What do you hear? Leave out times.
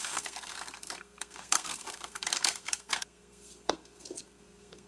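Glass storage jars with bamboo lids clink and knock as they are handled on a tiled counter, and a plastic tea bag crinkles and rustles.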